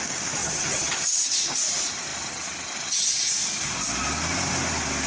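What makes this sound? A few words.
truck engine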